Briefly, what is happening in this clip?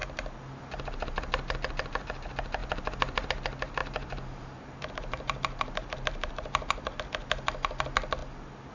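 Typing on a NINJA87 Alu XO aluminium tenkeyless mechanical keyboard with Healios v2 silent linear switches, lubed with 205g0 and TX-filmed, and lubed stabilizers.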